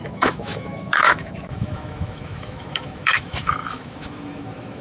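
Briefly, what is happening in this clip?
Metal engine parts and hand tools clinking and scraping as a small four-stroke petrol water-pump engine is taken apart: irregular sharp knocks and short scrapes with quiet gaps between.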